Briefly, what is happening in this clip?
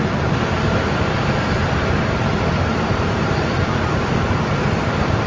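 Steady low rumble of running ground machinery, most likely the de-icing truck's engine and pump.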